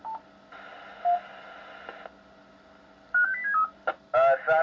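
Amateur radio transceiver on the 145.800 MHz ISS downlink between voice transmissions. A short beep is followed by about a second and a half of hiss as the channel opens, then a quick run of beeps stepping up and back down in pitch, and a click just before speech returns.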